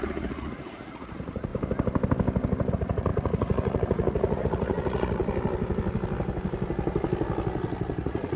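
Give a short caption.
Firefighting helicopter with a two-bladed main rotor flying past low overhead.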